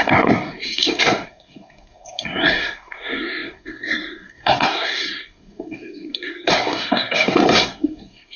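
Close-up eating and table sounds: a glass knocked onto the table near the start, a small knife clicking and cutting on a wooden board in the middle, and chewing near the end, in short sharp bursts with gaps between.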